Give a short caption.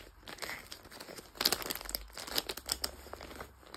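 Plastic packaging and clothes crinkling and rustling as items are pushed into a suitcase packing cube.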